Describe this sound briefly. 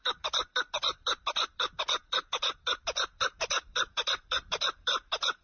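Red-legged partridge calling.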